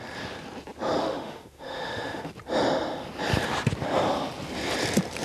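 A person breathing hard close to the microphone, about one breath a second, with a few light knocks mixed in.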